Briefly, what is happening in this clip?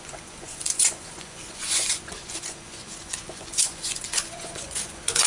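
Scallion leaves being stripped, torn and trimmed with a small knife.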